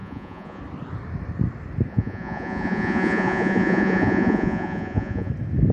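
Tatra T3M tram approaching along the track, its running noise growing to a peak between about two and a half and four and a half seconds in, with a high steady whine at its loudest.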